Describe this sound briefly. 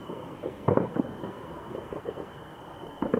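Aerial firework shells bursting in a rapid, irregular series of bangs, several at a time in the busiest stretches.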